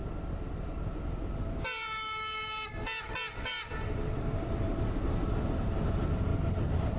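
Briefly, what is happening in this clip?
Diesel locomotive hauling a passenger train approaching slowly, its engine rumble and a steady tone growing louder.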